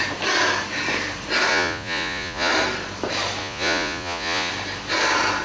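A person breathing hard, with heavy, noisy breaths about once a second.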